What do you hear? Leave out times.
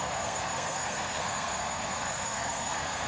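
A BAC Lightning F.6's Rolls-Royce Avon turbojet running steadily on the ground, with only one of its two engines lit and no afterburner. It makes an even rushing roar with a high, steady whine above it.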